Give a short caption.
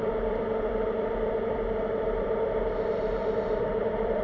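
Steady underwater machinery hum, pitched and unchanging, typical of a ship's engine or generator carried through the water.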